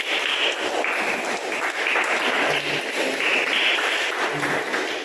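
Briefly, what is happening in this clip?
A group of people applauding.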